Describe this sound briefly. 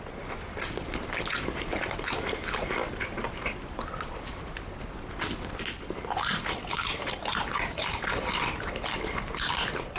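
A person biting and chewing baked chicken drumstick meat close to the microphone and gnawing it off the bone, a dense run of short clicks throughout.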